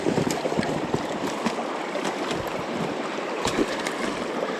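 Footsteps crunching through snow and dry brush along a stream bank, with frequent sharp crackles and snaps of twigs underfoot, over the steady rush of the flowing stream.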